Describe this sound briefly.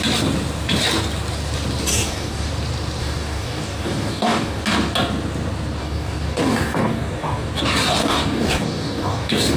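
Metal spatula scraping and knocking against a wok in irregular strokes while a coconut-milk sauce is stirred, with a low sizzle underneath.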